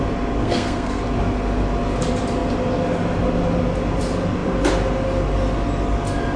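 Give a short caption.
Madrid Metro Line 10 train at the station, humming steadily.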